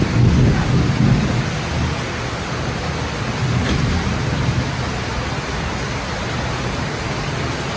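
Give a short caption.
Heavy rain pouring steadily.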